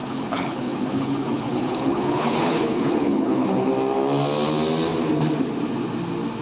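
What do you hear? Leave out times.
Steady hum of idling buses.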